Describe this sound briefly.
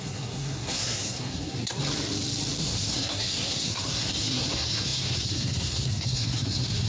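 Small minced-meat kebabs sizzling in oil on a large flat metal griddle (tawa), with a metal spatula scraping and tapping against the griddle as they are turned.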